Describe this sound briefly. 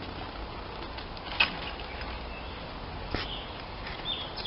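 Logs of firewood knocking against each other and the cart as they are loaded into a dog cart's basket.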